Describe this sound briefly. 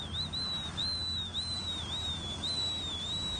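Dolphins whistling: many short rising and falling whistles, some held briefly and some chirping in quick runs, over a steady low hum and a rushing noise from the boat and water.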